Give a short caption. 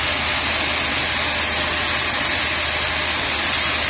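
Large log band saw running steadily, its blade sawing through a trembesi (rain tree) log: a continuous even machine drone with a low hum beneath it.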